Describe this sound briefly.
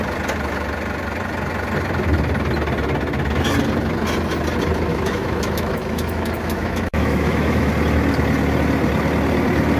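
Zetor 7211 tractor's four-cylinder diesel engine running steadily while the tractor drives along, heard from inside the cab.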